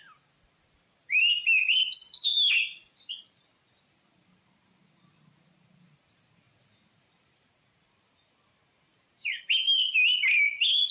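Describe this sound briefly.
Oriental magpie-robin (kacer) singing.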